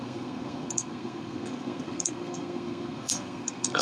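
A few faint computer mouse clicks over a low steady hum, with one sharper click about three seconds in.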